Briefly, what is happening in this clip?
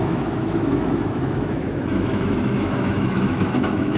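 JCB 3DX backhoe loader's diesel engine working under load while its front bucket levels soil, the engine note rising and falling.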